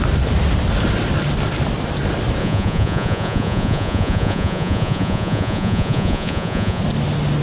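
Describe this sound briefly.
Outdoor woodland ambience.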